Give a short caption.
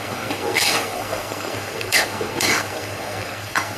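A metal spoon scraping and clinking against a stainless-steel pan as a dry-fried mixture is stirred.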